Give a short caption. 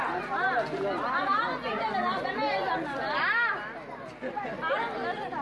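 Several people talking over one another in close, overlapping chatter.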